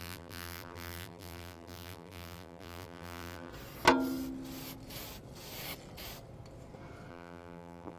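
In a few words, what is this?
spray can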